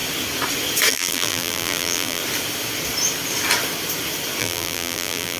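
A few sharp knocks, two close together about half a second in and weaker ones later, with two brief high chirps around the middle over a steady outdoor background hiss.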